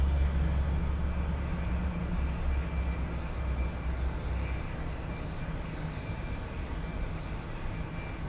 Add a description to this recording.
gas installations hissing with cars, distant bells and city ambience. Soundfield Mic (ORTF decode from Bformat) Binckhorst Mapping Project